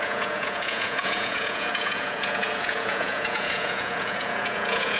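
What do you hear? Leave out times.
Ameri-Shred MJ-21001 plant waste shredder running steadily, its motor humming as the cutters chew through green plant stalks.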